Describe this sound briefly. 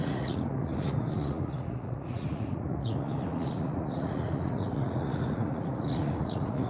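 Outdoor garden ambience: a steady low rumble with faint, scattered bird chirps.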